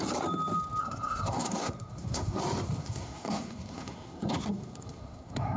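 Scraping and knocking as wet concrete is worked in around the base of a galvanized steel fence post, with several sharp knocks in the second half. A short steady high tone sounds about half a second in.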